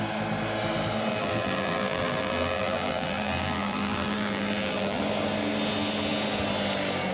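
Henseleit radio-controlled model helicopter's combustion engine and rotor blades running at a steady pitch as it flies in low and settles onto the grass.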